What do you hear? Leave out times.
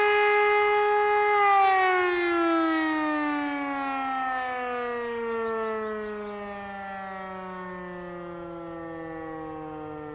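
German E57 motor-driven civil defence siren sounding the fire alarm signal.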